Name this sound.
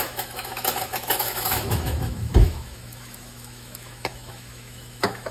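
clicks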